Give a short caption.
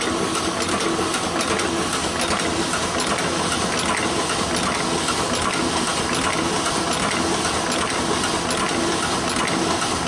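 Offset printing press running steadily.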